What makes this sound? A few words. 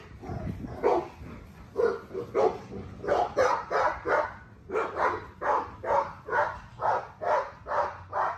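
dog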